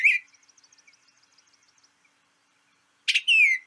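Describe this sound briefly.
Recorded bird songs one after another.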